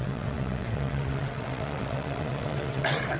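Boat engine running with a steady low drone and hum. A short harsh burst cuts across it about three seconds in.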